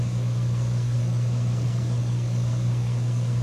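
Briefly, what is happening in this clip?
Steady low electrical hum with an even hiss over it, from the reef aquarium's pumps running.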